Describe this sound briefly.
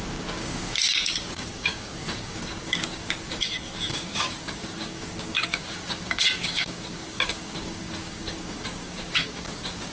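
Chopsticks clicking and tapping against a ceramic plate and abalone shells as food pieces are set down: scattered light clinks, a few louder than the rest.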